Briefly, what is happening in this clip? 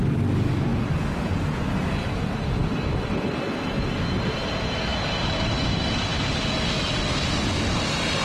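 Boeing 777 airliners landing, heard from close beside the runway: a steady jet engine noise.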